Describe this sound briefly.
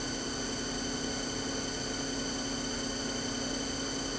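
YCM Supermax CNC vertical machining center running a program: a steady high-pitched spindle whine made of several fixed tones over a low hum.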